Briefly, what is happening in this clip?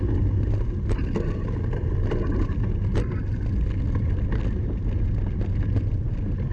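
A cyclocross bike ridden fast over rough ground: a steady low rumble with frequent sharp rattles and clicks from the bike jolting over the course.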